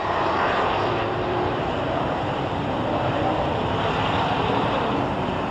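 A field of dirt-track stock car engines running together at caution pace, heard as a steady drone of many engines with faint pitches that drift up and down.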